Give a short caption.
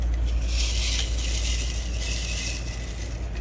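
Resin diamond-painting drills rattling and sliding across the ridged grid of a plastic tray as it is shaken to line them up in rows, in several short spells.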